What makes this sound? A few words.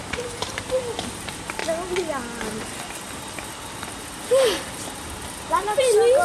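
voices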